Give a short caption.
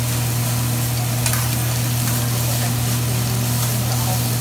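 Fried rice sizzling on a hot steel hibachi griddle as it is stirred with a metal spatula.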